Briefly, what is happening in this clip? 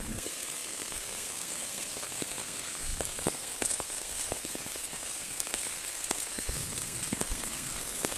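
Steady rain falling, with many individual drops tapping close by and a few louder knocks.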